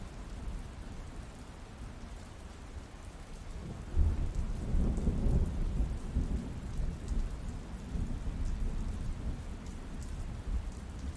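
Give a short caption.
Heavy rain falling steadily, with rolling thunder.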